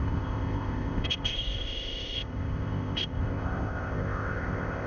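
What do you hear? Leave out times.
Yamaha R15 V4's single-cylinder engine running at cruising speed on the highway, with wind rush.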